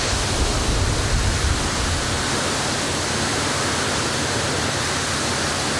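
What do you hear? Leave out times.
Water gushing from a fire hydrant struck by a car, shooting up in a tall geyser and falling back as heavy spray. It makes a steady, loud hiss.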